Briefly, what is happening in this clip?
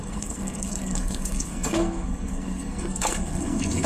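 Wet laundry soaking in water in a front-loading washing machine drum, moved by hand: water sloshing and dripping.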